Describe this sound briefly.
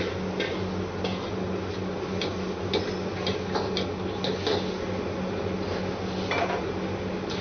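Metal ladle clinking and scraping against a wok while stirring a sauce, in irregular knocks, over a steady low hum.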